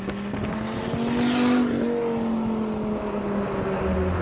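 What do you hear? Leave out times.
Dodge Viper V10 through loud exhaust pipes, driving and revving.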